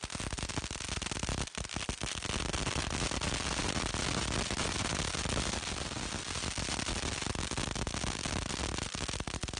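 Firecrackers going off: separate sharp bangs at first, then after a couple of seconds a dense, unbroken crackle of rapid bangs.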